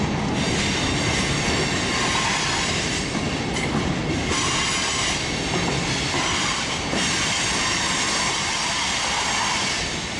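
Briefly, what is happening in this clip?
Freight cars rolling slowly past on the rails, their steel wheels squealing in several steady high tones over the rolling clatter of the wheels.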